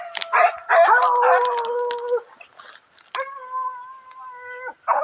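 American foxhounds baying on a scent trail. A few short cries come first, then two long, held bays of about a second and a half each, and a short cry near the end.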